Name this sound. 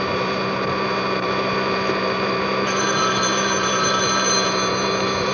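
telephone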